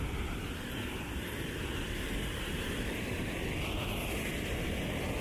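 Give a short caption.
Steady rushing roar of Devi's Fall, a powerful waterfall plunging into a narrow rock gorge. The hiss of the water sweeps slowly up and down in tone.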